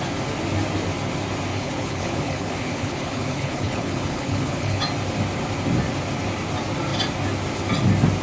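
Steady low hum of workshop machinery and a running electric fan, with a few light clicks in the second half and a brief louder bump about eight seconds in.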